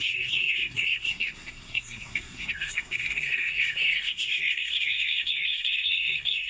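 A caged pentet (shrike) singing a fast run of repeated chattering notes, about five or six a second. The run falters into scattered notes around the middle, then picks up again.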